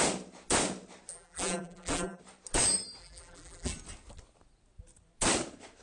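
Pistol shots fired in quick pairs, seven in all, with a pause of about two seconds before the last pair. The fifth shot is followed by a short metallic ring, a steel target being hit.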